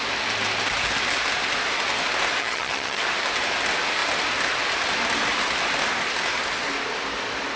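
O gauge Lionel 773 Hudson steam locomotive and its passenger cars rolling past close on three-rail track: a steady rush of wheels on the rails that swells as the cars go by and fades near the end.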